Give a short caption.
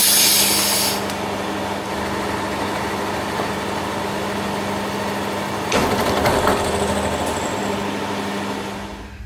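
Milling machine running steadily while an end mill plunges into the metal flange of an air-compressor cylinder, cutting new bolt holes.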